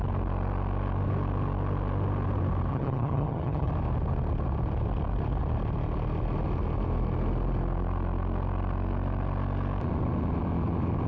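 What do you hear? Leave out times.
Racing kart engine running hard on track, its pitch stepping up and down as the driver accelerates and lifts through the corners.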